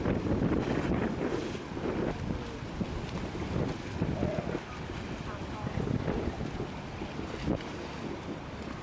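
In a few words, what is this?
boat engine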